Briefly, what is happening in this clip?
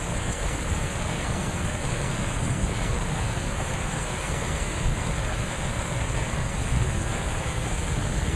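Torrential thunderstorm rain pouring steadily, a constant hiss, with low thunder rumbling at times.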